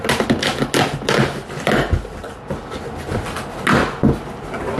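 A cardboard shipping box being opened by hand: irregular sharp cardboard cracks and taps as the flaps are pulled apart, the two loudest about four seconds in.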